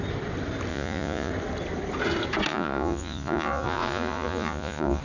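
A wet, scalded duck is lifted from hot water in a wok and dropped into an aluminium basin: water sloshing and dripping, then several sharp splashes and knocks against the metal in the second half, some ringing briefly.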